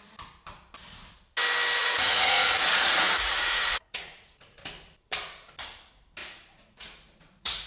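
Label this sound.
power drill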